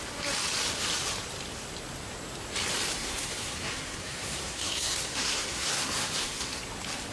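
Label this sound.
leaves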